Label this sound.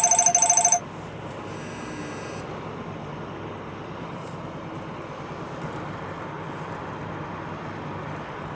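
phone ringtone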